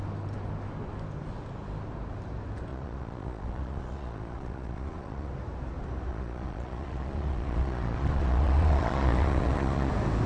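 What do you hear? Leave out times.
Street traffic.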